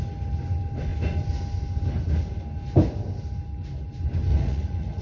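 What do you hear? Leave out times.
Moving train running along the rails.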